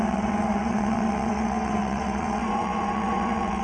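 Electric motors and 10-inch three-blade propellers of an iFlight XL10 V5 FPV quadcopter (XING 2814 1100KV motors) humming at a steady throttle: several steady tones together, stepping slightly in pitch about two-thirds of the way in.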